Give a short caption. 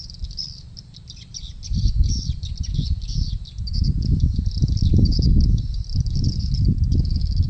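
Swiftlet-house lure sound: a dense, high, continuous twittering chatter of swiftlet calls.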